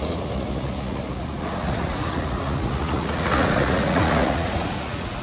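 Ocean surf breaking and washing up the sand in surges, the loudest about three and a half seconds in, with wind buffeting the microphone.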